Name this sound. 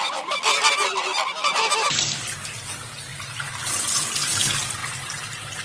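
faucet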